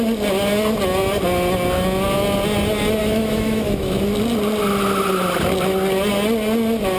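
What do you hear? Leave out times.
Shifter kart's two-stroke engine running hard at high revs, its pitch repeatedly climbing and dropping, with a few deeper dips.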